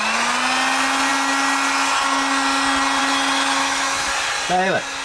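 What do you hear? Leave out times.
Handheld electric fan-motor tool, aimed at a freshly painted brake caliper.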